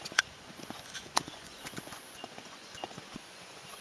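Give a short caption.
Hoofbeats of a Thoroughbred gelding being ridden on a sand arena, heard as irregular sharp clicks.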